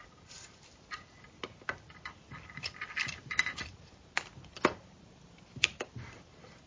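Small hard objects clicking and clinking as they are handled and set down while a nightstand is tidied: a scatter of sharp ticks and taps, a few with a short ring, busiest in the middle.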